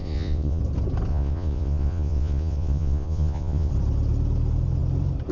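1968 Volkswagen Type 3 Fastback's air-cooled flat-four engine idling steadily, heard from inside the cabin. There is a click near the end and the engine sound drops away.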